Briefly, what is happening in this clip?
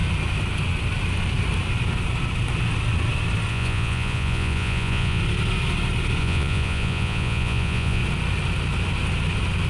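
Side-by-side utility vehicle driving steadily along a dirt track, its engine running at an even cruise with a low rumble and tyre noise on the dirt.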